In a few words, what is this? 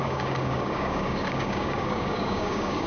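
bus engine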